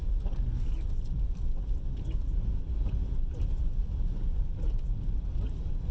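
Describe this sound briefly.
Steady low rumble inside a car's cabin driving through a blizzard: road and wind noise, with strong winds buffeting the car.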